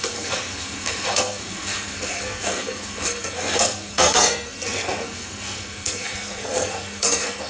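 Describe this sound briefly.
Sliced onions sizzling in oil in a steel wok while a metal spatula stirs them, scraping and clinking against the pan at irregular intervals.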